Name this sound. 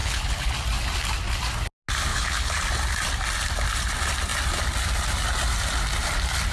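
ambient noise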